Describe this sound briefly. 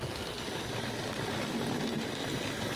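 HO-scale model goods trains running along the track: a steady rolling noise with light clicks of the wheels.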